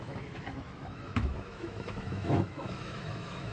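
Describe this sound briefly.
Footsteps going down wooden companionway steps into a boat's hull: a few separate thumps.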